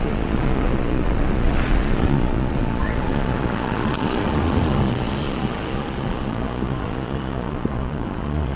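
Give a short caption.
Wet city street ambience in the rain: steady traffic noise and tyre hiss on wet roads, with wind rumbling on the microphone and a few brief ticks.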